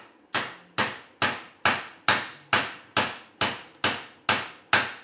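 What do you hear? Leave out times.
Hand hammer striking a flat steel bar clamped in a bench vise, bending it over the jaws. A few light knocks.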